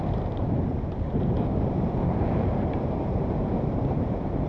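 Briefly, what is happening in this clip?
Airflow from a paraglider in flight buffeting the camera's microphone: a loud, steady wind rush.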